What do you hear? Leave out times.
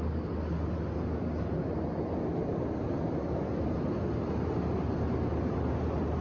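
Steady cabin noise of a jet airliner in flight: an even rushing roar of engines and airflow with a low hum underneath.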